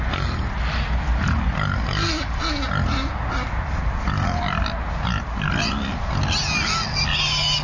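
Several pigs grunting in short, irregular calls at close range.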